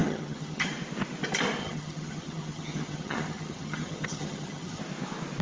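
Scattered sharp clinks and knocks of china plates and dishes being handled, about half a dozen over a few seconds, the sharpest near the end.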